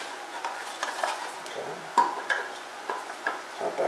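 A scatter of light clicks and taps as the air cleaner's top cover and retaining nut are handled and fitted by hand, the sharpest tick about two seconds in.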